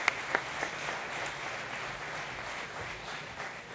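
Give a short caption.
Audience applauding: many hands clapping together.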